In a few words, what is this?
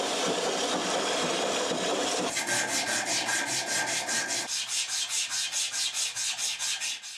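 file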